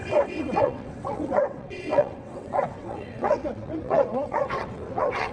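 Muzzled dog barking again and again through a wire basket muzzle, about two short barks a second, aggressive barking at a man who is provoking it to test its guarding.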